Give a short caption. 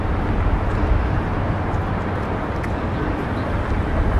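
Outdoor ambience of a busy pedestrian harbour promenade: a steady low rumble with the voices of passers-by talking.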